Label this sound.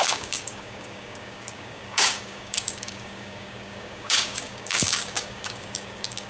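sword cut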